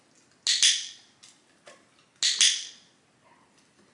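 Dog-training clicker clicked twice, about a second and a half apart. Each time it gives a sharp double click, marking the dog lowering its head.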